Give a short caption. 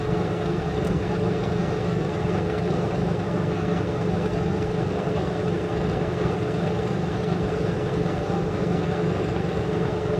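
Steady, unchanging machine hum with a low tone and a stronger mid tone over an even rush of air, typical of a clean-room air-filtration fan.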